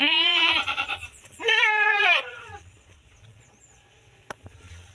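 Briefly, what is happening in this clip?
Goats bleating repeatedly.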